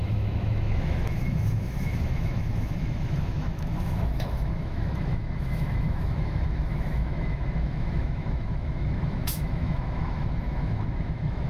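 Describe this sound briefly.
Running noise inside the lower-deck cabin of an E4 Series MAX Shinkansen at speed.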